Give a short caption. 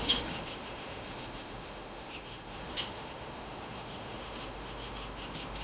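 Nuttall's woodpecker nestlings begging.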